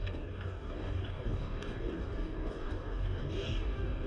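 Wind buffeting the action camera's microphone while riding a folding bike, with tyre noise on coarse asphalt as a steady low rumble. A brief sharp clatter comes just after the start.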